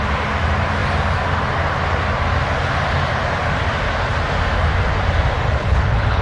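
Jet noise from an Embraer E175's twin GE CF34 turbofans as it departs: a steady deep rumble with a hiss above it, growing slightly louder over the last few seconds.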